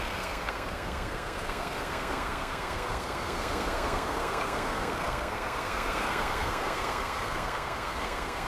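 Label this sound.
ocean waves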